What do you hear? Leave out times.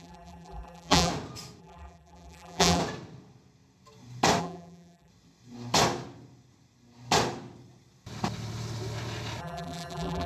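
Dump truck engine running while the bed tips its load of soil.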